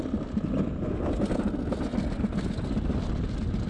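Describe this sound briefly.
Summer toboggan sled running fast down a stainless-steel trough: a steady, loud rumble with irregular knocks.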